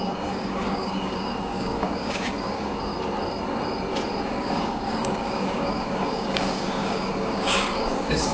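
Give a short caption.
Steady room ambience: a low hum with a faint, evenly repeating high chirp like an insect's, and a few soft clicks and knocks.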